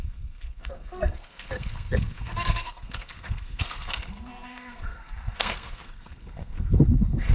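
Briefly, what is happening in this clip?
A herd of goats bleating, short calls scattered through.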